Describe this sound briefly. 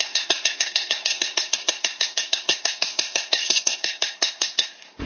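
Hammer blows on a steel driver plate, seating a steel repair sleeve into the bored bearing bore of a truck gearbox housing: a few separate heavy blows.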